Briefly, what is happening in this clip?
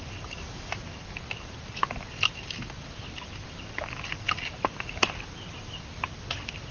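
Eating grilled snails: irregular small clicks and crunches as the shells are picked over and handled on a leaf, with chewing.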